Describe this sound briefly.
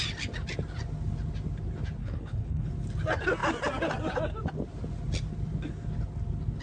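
Gulls calling in a few bursts.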